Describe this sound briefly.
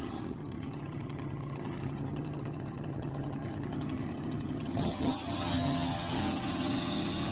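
Woodland Mills HM130Max bandsaw mill's gas engine running steadily while its band blade cuts through a spruce log.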